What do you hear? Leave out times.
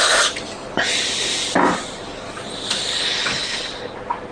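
Freeze spray hissing from an aerosol can in three short blasts.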